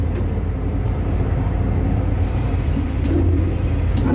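Construction-site din: a steady low machine rumble, with a few sharp knocks scattered through it.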